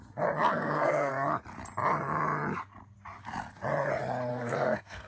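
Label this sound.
dog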